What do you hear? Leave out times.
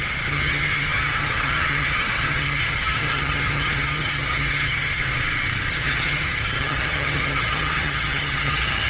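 Honda ATV engine running steadily while riding along a trail.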